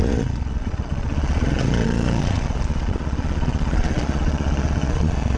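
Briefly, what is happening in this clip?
Husaberg FE350's 350 cc four-stroke single-cylinder engine running as the dirt bike is ridden on a rough trail, its revs rising and falling again and again as the throttle is opened and shut.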